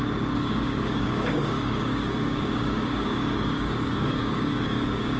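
Steady low hum with hiss, and a brief faint sound about a second in.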